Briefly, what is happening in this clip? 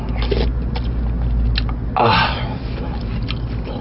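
Close-up eating sounds from a man eating budae-jjigae: chewing and small mouth and utensil clicks.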